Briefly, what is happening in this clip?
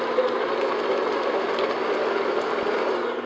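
Electric stand mixer running steadily, its paddle beating softened butter in a glass bowl until it is smooth.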